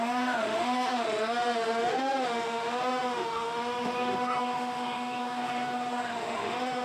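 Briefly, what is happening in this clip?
Electric motor and propeller of a radio-controlled model aircraft buzzing as it flies.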